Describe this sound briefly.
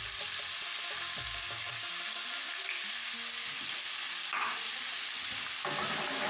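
Freshly added chopped onions sizzling in hot oil on a medium flame, a steady hiss.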